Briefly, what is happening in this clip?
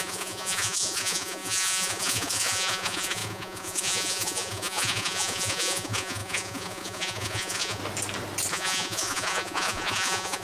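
Cream cheese being put into a mixing bowl: a run of irregular scrapes and clicks from handling the cheese, its packaging and utensils, some strokes louder than others.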